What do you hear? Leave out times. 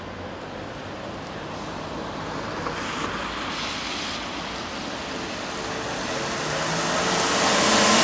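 Road traffic on a wet street: vehicles passing close with tyres hissing on the wet asphalt, among them articulated trolleybuses. The noise swells and fades as each vehicle passes.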